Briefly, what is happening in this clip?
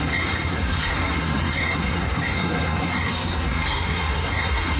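A train passing close by, with a loud rolling rumble of wheels on rail and some wheel squeal.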